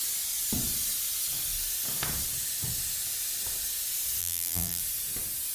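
Steady hiss of compressed air from the powder coating gun's air line, with a few soft knocks as the gun is handled.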